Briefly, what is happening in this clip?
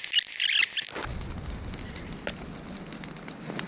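Open wood fire crackling and popping.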